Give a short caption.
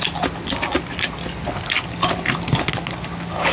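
Close-miked eating sounds from two people eating crispy pork knuckle with rice and cucumber by hand: chewing, lip smacks and frequent short crunches, with a faint steady low hum underneath.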